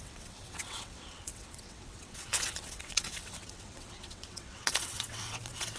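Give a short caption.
Hands kneading and pressing homemade glue-and-borax slime on a paper plate: faint, irregular sticky crackles and crinkling, with a few louder snaps of the slime pulling apart.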